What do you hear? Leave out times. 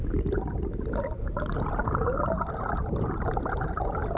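Shallow stream water bubbling and rushing over an underwater camera housing.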